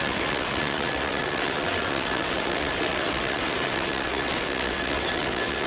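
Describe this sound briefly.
Freight train of coal hopper wagons rumbling slowly through the platform.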